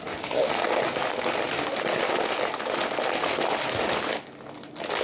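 Candy wrappers and packets crinkling and rustling as a hand rummages around inside a reusable fabric shopping bag full of candy, the rustling briefly dying down about four and a half seconds in.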